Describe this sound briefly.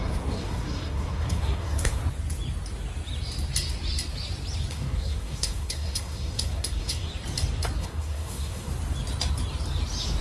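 Wild birds chirping and calling over a steady low rumble, with scattered sharp clicks throughout.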